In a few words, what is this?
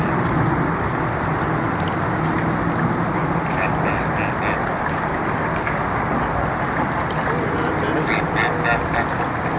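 goose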